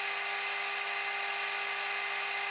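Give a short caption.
Metal lathe running steadily, with a whine from its motor and gearing over a steady mechanical noise.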